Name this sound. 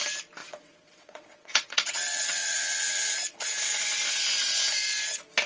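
power tool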